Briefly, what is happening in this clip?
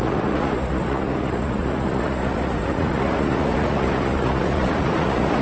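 Steady rushing wind noise on the onboard microphone of an electric AXN FPV model plane in flight, with the plane's motor and propeller noise buried in it.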